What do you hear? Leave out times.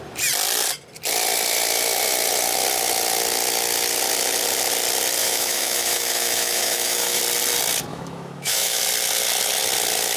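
Yupai 16.8 V cordless impact driver on its third speed setting, driving long screws into a block of wood. It runs in spurts.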